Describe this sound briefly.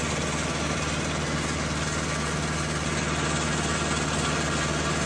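Mobile vibrating screening plant running: a steady diesel engine hum under an even rattle and hiss from the vibrating screen deck and the conveyors dropping sand and grit.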